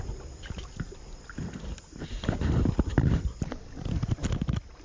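Wooden canoe being paddled and poled through shallow creek water: uneven splashes and sloshing with scattered sharp knocks, busiest about halfway through.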